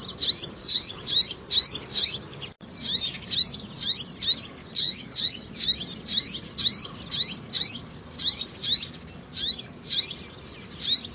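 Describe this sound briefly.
Sunbird chirping.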